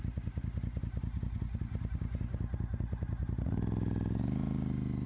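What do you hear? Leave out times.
2004 Honda RC51's 1000cc V-twin engine running at low revs with distinct separate beats as the bike slows for a stop sign.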